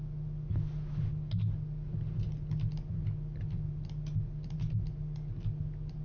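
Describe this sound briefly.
Irregular clicks from a computer keyboard and mouse, bunched in short runs, over a steady low hum.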